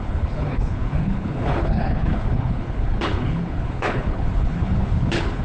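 Chalk striking a classroom blackboard: three sharp taps in the second half, over a steady low rumble.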